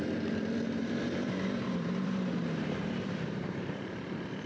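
A 70cc motorcycle's engine running as it is ridden through traffic. The note is steady and drops a little in pitch past the middle as the bike slows.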